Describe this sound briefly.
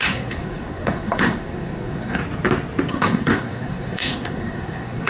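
Boiled crab leg shells cracking and snapping as they are broken apart by hand: a scattering of sharp, irregularly spaced clicks and cracks.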